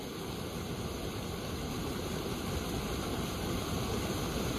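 Water pouring steadily over a low concrete weir and churning into foam below.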